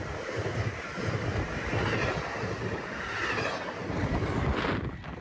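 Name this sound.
train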